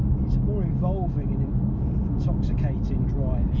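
Engine and road noise heard inside a BMW M car's cabin while it is driven along at a steady pace: a constant low drone with no revving.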